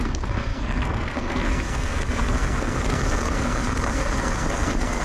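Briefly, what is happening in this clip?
Kona Honzo hardtail mountain bike descending a dirt singletrack. Wind buffets the chest-mounted camera's microphone, the tyres rumble over the dirt, and the bike clicks and rattles over bumps.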